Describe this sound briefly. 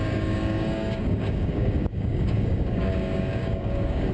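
Spec Miata race car's four-cylinder engine heard from inside the stripped cockpit under hard throttle.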